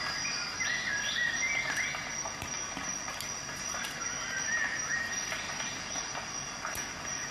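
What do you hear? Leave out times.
Outdoor ambience.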